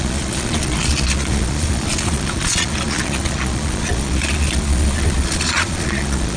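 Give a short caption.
Pokémon trading cards being handled: faint, scattered soft clicks and slides of cards taken off a stack and laid down on a table, over a low steady hum.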